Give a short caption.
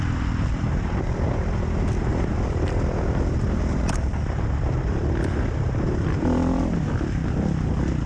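Husqvarna FE350 enduro motorcycle's single-cylinder four-stroke engine running under shifting throttle, its note rising and falling as it climbs a rough trail. A few sharp knocks and clatter come from the bike going over rocks.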